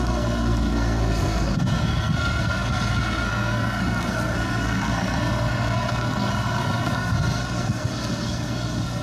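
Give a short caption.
Farm machinery engine running steadily.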